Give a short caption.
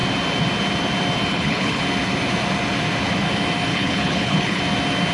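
Ruwac FA2000 industrial central vacuum system running.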